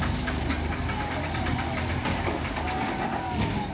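Diesel engines of Escort Hydra mobile cranes running steadily with a clattering knock, and a faint wavering whine over them in the middle.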